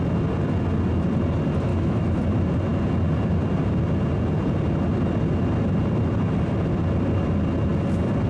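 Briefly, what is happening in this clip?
Steady in-flight cabin noise of an Embraer 175, heard inside the cabin by the wing: the drone of its GE CF34 turbofan engines and rushing air, with a thin steady whine over it.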